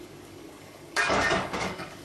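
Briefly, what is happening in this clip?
Kitchen cooking sounds: pots, pans and utensils clinking and knocking over a steady hum.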